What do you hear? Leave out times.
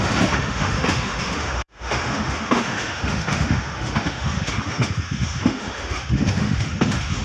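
Passenger train running, heard from an open coach door.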